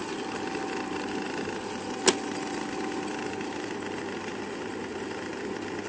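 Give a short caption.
Revue 30 b film projector running, a steady mechanical whir from its motor and film transport as the reel turns.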